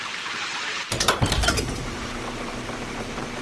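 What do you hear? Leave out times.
Steady rain with several low thunder rumbles.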